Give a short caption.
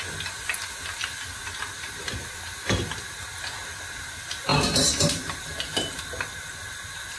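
Battered chicken pieces deep-frying in hot oil with a steady crackling sizzle, and scattered clicks and scrapes of a metal slotted skimmer against the pan as the pieces are lifted out.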